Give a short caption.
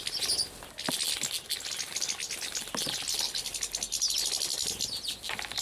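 Small finches, European goldfinches and serins, bathing in a shallow water trough: continual splashing and wing-fluttering in the water, with a few high chirps.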